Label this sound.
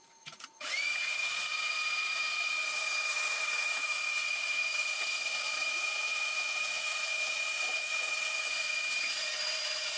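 vacuum cleaner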